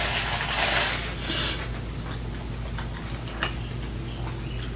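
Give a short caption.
A person chewing a mouthful of bacon cheeseburger with the mouth closed, close to the microphone: soft scattered mouth clicks.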